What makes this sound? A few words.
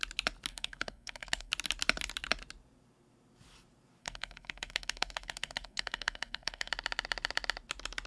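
mechanical keyboard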